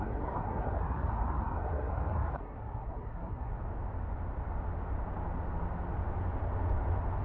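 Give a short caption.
NH90 twin-turbine helicopter running on the ground at a distance: a steady blend of engine whine and rotor thrum.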